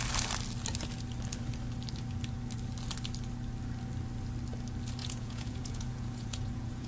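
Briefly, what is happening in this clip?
Close-up crunching bites and chewing of crispy fried chicken.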